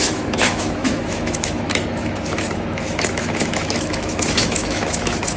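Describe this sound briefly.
Plastic hand spray bottle pumped over and over, each trigger pull a short spritz of liquid onto a wet epoxy resin pour, over a steady low hum.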